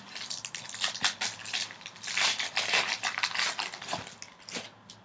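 A foil hockey card pack wrapper being slit open and pulled apart: crinkling and tearing foil in crackly bursts, loudest at the start and again about two and a half seconds in.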